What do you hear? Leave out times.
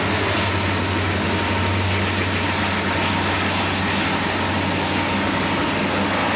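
Diesel freight locomotives working past with a steady low engine drone.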